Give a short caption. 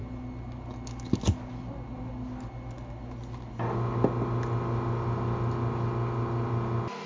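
Steady low machine hum with a few light clicks of a plastic bottle and blender jar being handled.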